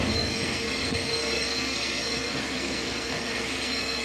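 Vacuum cleaner running steadily, a constant drone with a thin high whine. A towel rustles as it is spread out at the very start.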